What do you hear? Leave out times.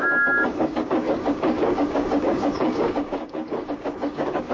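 Steam tank engine sounding two short two-tone whistle blasts.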